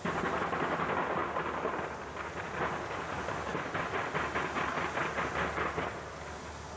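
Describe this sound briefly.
Large fireworks display going off in dense, rapid volleys of bangs and crackling.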